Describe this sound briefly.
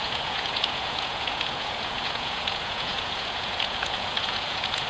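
Steady hiss from a Browning Dark Ops Pro XD trail camera's microphone, with scattered faint irregular ticks.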